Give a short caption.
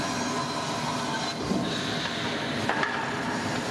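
CNC band saw running and cutting a solid-wood chair-back blank held in pneumatic clamps.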